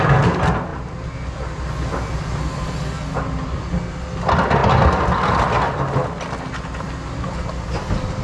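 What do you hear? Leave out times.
Cat 335 excavator's diesel engine and hydraulics working under load.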